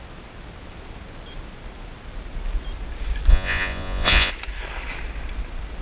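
A single shotgun shot a little over four seconds in, fired at a hen goldeneye in flight, with scuffling movement noise in the seconds before and after it.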